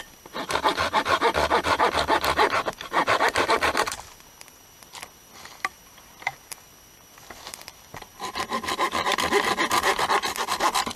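Hand saw cutting through a wooden branch in quick back-and-forth strokes. There are two bouts of sawing, each about three seconds long, with a pause of several seconds between them.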